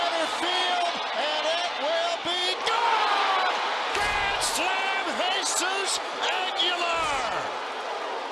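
Baseball television broadcast of a home run: a play-by-play announcer's voice over a stadium crowd.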